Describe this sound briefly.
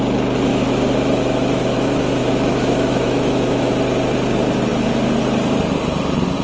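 Woodland Mills HM126 portable bandsaw mill running, its gas engine pulling under load while the band blade cuts through a black walnut round.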